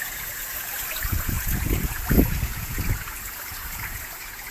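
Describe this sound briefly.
Shallow stream water running and trickling around wading boots.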